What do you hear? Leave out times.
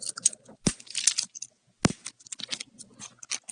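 Plastic K'NEX pieces snapping onto connectors.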